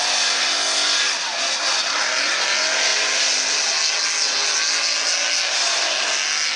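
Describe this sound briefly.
Mud-racing trucks' engines revving hard at high rpm, the engine pitch rising and falling as the trucks power through mud and dirt, over a steady hiss.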